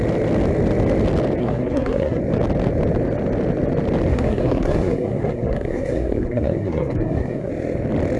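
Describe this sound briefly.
Quad bike (ATV) engine running under way, its pitch shifting with the throttle.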